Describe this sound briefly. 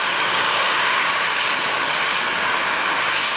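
Jet engines of a Boeing 737-800 taxiing toward and close past the listener.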